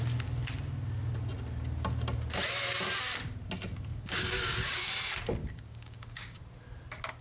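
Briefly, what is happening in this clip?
Cordless drill-driver run in short trigger bursts.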